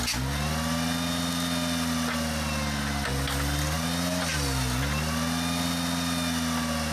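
The engine of a homemade Suzuki-based firewood truck runs its built-in hydraulic log splitter, sagging in pitch under load twice and then picking back up. Sharp cracks and knocks of splitting wood come several times, the loudest just after the start.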